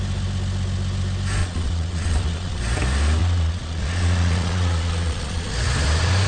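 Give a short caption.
1957 Chevrolet pickup's engine idling steadily.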